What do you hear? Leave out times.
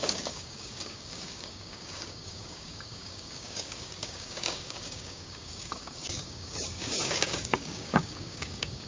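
Dry palm fronds being lit and catching fire.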